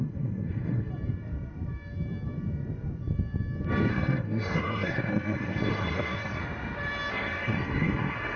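Fire engine's two-tone siren alternating between a high and a low note over a low engine and traffic rumble, the siren growing louder about three and a half seconds in as the engine pulls up.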